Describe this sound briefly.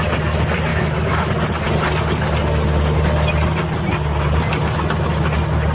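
Diesel engine of a small dump truck running steadily with a low hum while its hydraulic hoist raises the tipper bed to dump a load of soil.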